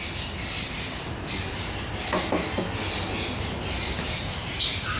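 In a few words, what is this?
glass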